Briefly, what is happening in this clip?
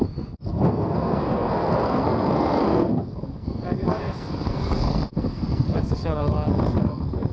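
Loud wind rushing and buffeting over the camera microphone of a paraglider in flight, cut off abruptly a few times.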